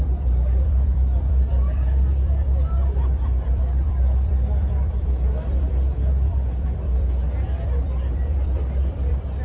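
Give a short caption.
Crowd chatter over a low, steady rumble of slow-moving classic cars, among them an air-cooled Volkswagen Beetle.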